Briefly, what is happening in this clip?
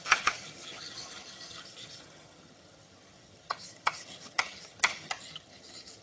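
Chalk writing on a chalkboard: irregular taps and short scratchy strokes as letters are formed, broken by a couple of brief pauses.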